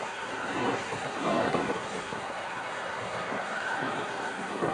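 Komatsu PC2000 hydraulic mining excavator running steadily as it digs its bucket into a heap of earth, a dense, even machine rumble with a faint high whistle coming and going.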